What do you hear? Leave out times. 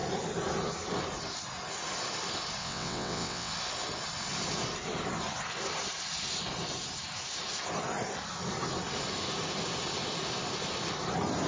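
Gas heating torch flame hissing steadily as it heats a seized bearing collar on a fan shaft that is held under pressure in a hydraulic press. The hiss swells and eases a little as the flame is moved.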